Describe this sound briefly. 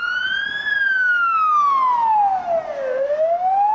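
Police car siren wailing.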